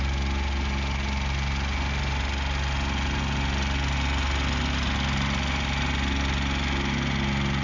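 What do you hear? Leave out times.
Plate compactor running steadily, its engine and vibrating plate pounding on loose gravel, with an excavator's diesel engine running alongside.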